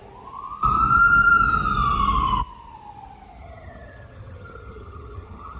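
A faint siren giving one slow wail: its pitch climbs for about a second and a half, then falls away over the next few seconds. A low rumble lies under the first couple of seconds.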